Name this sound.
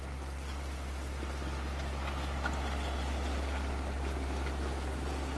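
motor grader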